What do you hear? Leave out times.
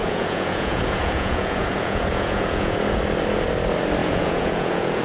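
Steady rush of wind and engine noise from a motorcycle being ridden in traffic, picked up by an external action-camera mic.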